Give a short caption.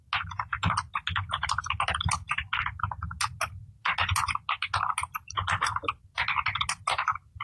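Fast touch typing on a computer keyboard at about 60 words per minute: rapid runs of key clicks, one run per word, with brief gaps between them.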